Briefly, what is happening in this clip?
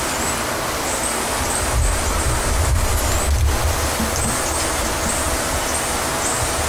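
Steady background hiss.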